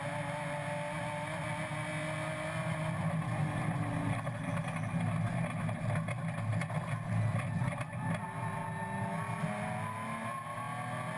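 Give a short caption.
BMW M3 race car's engine heard from inside the cockpit under hard acceleration.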